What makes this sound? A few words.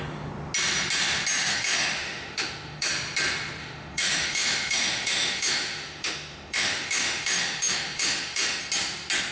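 hammer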